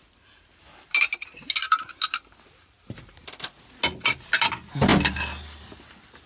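Steel wrenches clinking and knocking against hydraulic hose fittings as a fitting is worked loose, a string of sharp metal clanks starting about half a second in, the loudest about four and a half seconds in with a short low ring after it.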